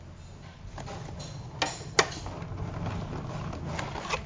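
A cardboard toy box being opened and a clear plastic blister tray handled: low rustling and handling noise with a few sharp clicks, the loudest about two seconds in.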